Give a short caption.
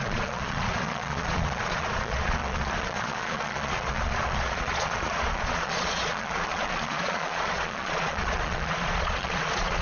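Small river running.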